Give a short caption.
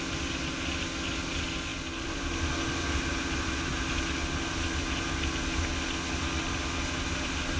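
Evinrude 200 outboard motor running at cruising speed, a steady drone over the rush of wind and water from the boat's wake.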